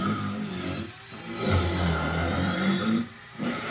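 An engine running and revving up and down, easing off briefly about a second in and again near the end.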